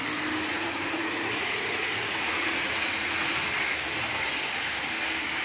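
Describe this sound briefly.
H0-scale model train running on the layout, its small electric motor and wheels on the track giving a loud, steady whirring hiss.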